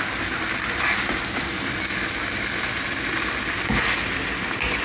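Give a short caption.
Spaghetti bolognese sizzling in a hot nonstick pan as it is tossed and stirred with a slotted spatula. Scattered clicks and scrapes of the utensils against the pan sound over a steady frying hiss.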